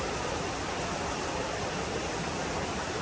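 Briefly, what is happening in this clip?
A mountain stream rushing.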